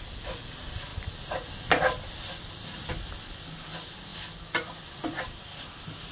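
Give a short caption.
Tofu and green garlic sizzling in a frying pan over a portable gas burner, with a wooden spoon stirring and knocking against the pan many times.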